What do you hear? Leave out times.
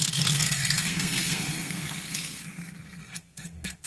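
Flushing liquid and air forced out of a refrigerator evaporator line into a plastic bottle.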